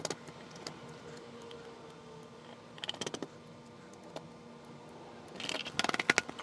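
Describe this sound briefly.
Small scissors snipping loose embroidery threads from a stitched vinyl panel, with handling of the vinyl and its paper backing: four short clusters of quick clicks and rustles with quiet between them.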